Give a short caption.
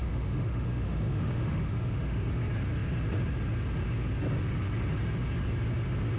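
Steady road, wind and engine noise inside a Hyundai Accent's cabin, cruising at about 150 km/h: a constant low rumble with a hiss above it.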